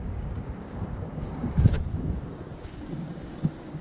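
Wind buffeting the microphone in a low, steady rumble over choppy sea, with a sharp thump about two seconds in and a smaller knock near the end.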